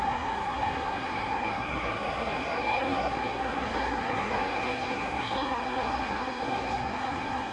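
JR East E217 series electric train running on the rails, heard from motor car MoHa E217-31: a steady rumble with an even whine from the motor car's drive at constant speed.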